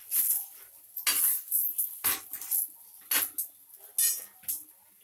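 Metal kitchen utensils and cookware clinking and clattering in a series of sharp knocks, the two loudest a little past the middle.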